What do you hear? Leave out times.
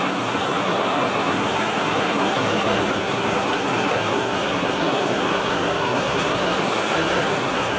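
Ocean surf.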